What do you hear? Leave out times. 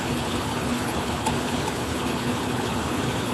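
Steady ventilation hum with a low held tone. A few small clicks come from a screwdriver working the adjuster of a dial pressure gauge.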